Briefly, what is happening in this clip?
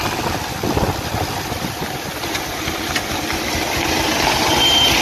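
A Bajaj Pulsar 150's single-cylinder engine running while the motorcycle is ridden along, with rushing wind noise.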